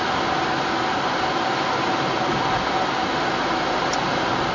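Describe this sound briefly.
Car interior while driving at low speed: steady engine and tyre noise with a faint steady tone running through it.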